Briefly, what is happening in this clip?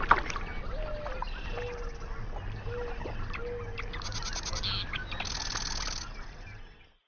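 Wild birds chirping and calling over a light steady outdoor hiss.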